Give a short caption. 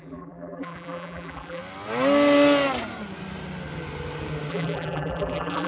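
Snowmobile engine revving as the sled speeds along the trail.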